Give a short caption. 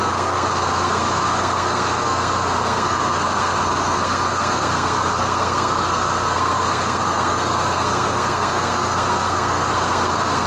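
Steady, loud drone of running engine-room machinery, a constant low hum under an even hiss.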